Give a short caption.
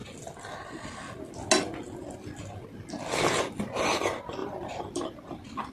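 A hand mixing wet panta bhat (soaked rice) on a steel plate.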